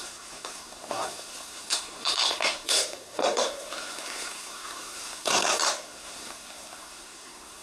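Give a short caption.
Metal tyre levers being handled and pried between a motorcycle tyre's bead and its spoked rim.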